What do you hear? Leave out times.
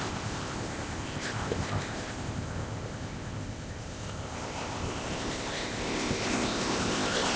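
Small waves breaking on a sandy beach and washing up the shore.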